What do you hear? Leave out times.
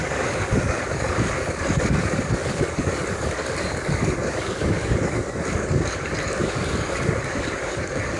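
Wind buffeting a phone's microphone as it is carried along, a steady rumbling rush.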